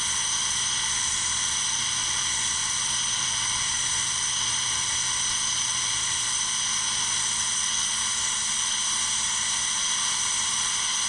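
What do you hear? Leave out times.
Petrol-engined pressure washer (Honda GX390 driving a 15 lpm Interpump) with a turbo nozzle blasting block paving: a steady loud spray hiss over the running engine.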